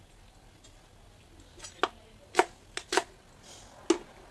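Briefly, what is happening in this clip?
Cleaver chopping salted mustard greens on a cutting board.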